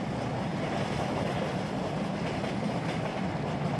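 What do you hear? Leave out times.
Passenger coaches of an express train rolling past, a steady rumble with the clatter of wheels over rail joints.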